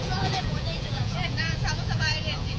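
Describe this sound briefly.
Inside a railway sleeper coach: the train running with a steady low rumble.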